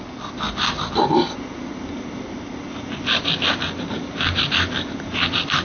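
Small kitchen knife cutting the green tops off whole strawberries on a wooden cutting board. It makes short, crisp cuts that come in several quick clusters over a faint steady room hum.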